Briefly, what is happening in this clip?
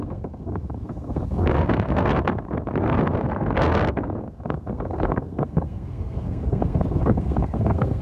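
Heavy, gusty wind buffeting a phone microphone while moving fast along a road.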